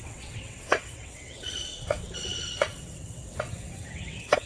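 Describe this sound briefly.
A kitchen knife chopping onion on a wooden chopping board.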